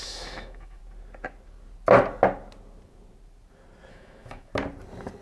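Two sharp knocks about two seconds in, then a few faint taps and ticks: a hard mask shell and lens frame being handled and set against each other on a desk.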